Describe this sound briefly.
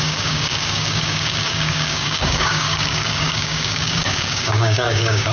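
Steamed lemon pieces sizzling in hot spiced oil in a pan as they are stirred in.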